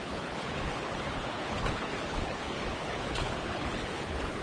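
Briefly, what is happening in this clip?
Steady rush of a fast mountain creek: an even, unbroken hiss of moving water.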